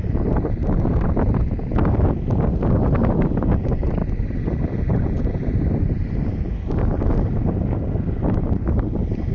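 Strong wind buffeting the phone's microphone: a loud, unbroken rumble with many short crackles, in dusty desert weather.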